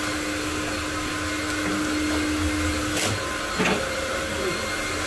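Shopping cart pushed along a supermarket aisle: a steady rolling hum with a faint tone that stops about three seconds in, then two short knocks just over half a second apart.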